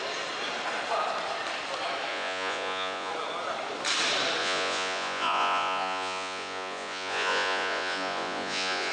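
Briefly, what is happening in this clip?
Indistinct chatter of several people echoing in a large sports hall.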